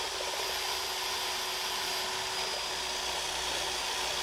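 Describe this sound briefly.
High-speed rotary tool with a small wire wheel brush, whining steadily as it scrubs rust off an old jigsaw's steel base plate.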